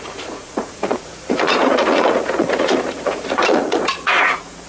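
A refrigerator being opened and rummaged in: sharp knocks and clinks with rustling, busiest from about one and a half to four and a half seconds in.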